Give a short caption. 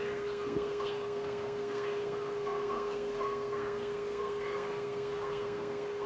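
A steady, unbroken humming tone.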